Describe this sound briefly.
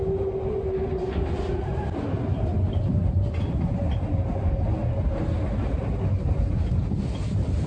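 Matterhorn Bobsleds coaster car running along its tubular steel track, a loud continuous rumble.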